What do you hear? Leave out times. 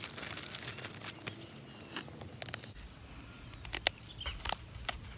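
Light clicks and knocks of plastic and metal chainsaw parts being handled and fitted.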